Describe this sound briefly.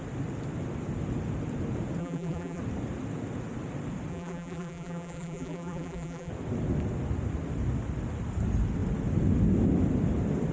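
Steady rain falling.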